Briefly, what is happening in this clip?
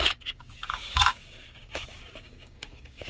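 Utility knife cutting the plastic seal on a cardboard box of trading cards, heard as irregular short scrapes and taps as the box is handled.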